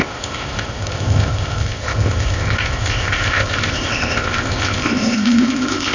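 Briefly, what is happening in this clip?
Juiced HyperScrambler 2 e-bike being ridden over rough ground: steady tyre and frame noise with scattered clicks and rattles.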